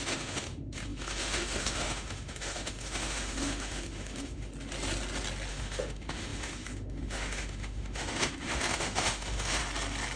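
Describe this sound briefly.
Tissue paper crinkling and rustling in irregular bursts as a candle is wrapped in it by hand, with the crackle of kraft wrapping paper being handled.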